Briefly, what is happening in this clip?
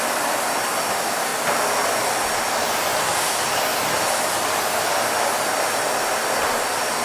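Vacuum cleaner running steadily: a constant rush of air with a steady whine through it and a few brief faint clicks.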